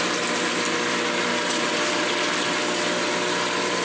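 Reef aquarium sump running: drain water pouring into the refugium and bubbling steadily, over a steady low pump hum.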